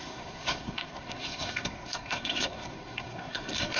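Stainless steel watch link bracelet and clasp being handled on a tabletop: scattered small metal clicks and clinks, coming thicker and loudest near the end.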